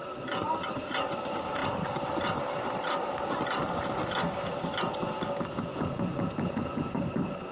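Chairlift haul cable and chair grip rolling over the lift tower's sheave wheels: a rhythmic clatter of clicks and knocks over a faint steady hum, loudest about six and a half to seven and a half seconds in.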